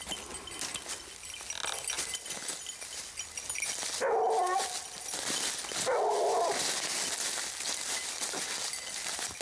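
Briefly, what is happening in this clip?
Basset bleu de Gascogne hounds giving tongue while working a hare's scent.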